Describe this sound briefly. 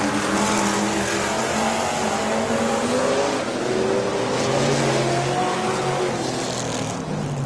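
Dirt-track race trucks' engines running hard around the oval, several at once, their pitch rising and falling as they accelerate and lift off for the turns.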